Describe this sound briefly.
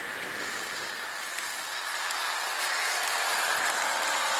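Small model-aircraft engines of a four-engine radio-controlled B-17 scale model taking off.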